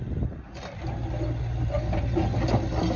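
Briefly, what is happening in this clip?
Stone rubble tipped from an excavator bucket clattering into a steel truck body.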